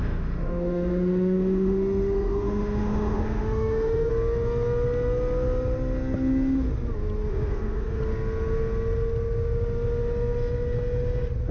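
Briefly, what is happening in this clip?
Lotus Exige S engine under hard driving, heard from inside the cockpit: the pitch climbs steadily as it pulls through the revs.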